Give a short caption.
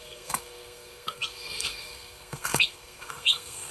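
Baby chickens (chicks) peeping: about four short, high, rising peeps.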